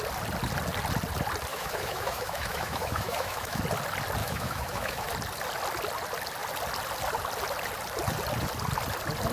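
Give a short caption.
Small river running: a steady rush of flowing water, with irregular low rumbling underneath.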